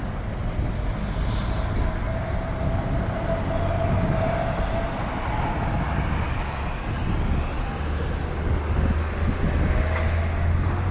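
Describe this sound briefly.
Downtown street traffic: cars and trucks passing.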